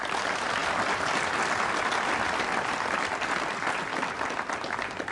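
Arena audience applauding. It starts a fraction of half a second in, holds steady, and thins out near the end.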